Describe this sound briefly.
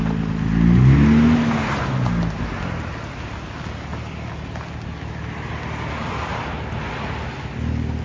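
2006 Acura TL's V6 running through a 3-inch straight-piped exhaust with no muffler, revved in a series of blips that rise and fall.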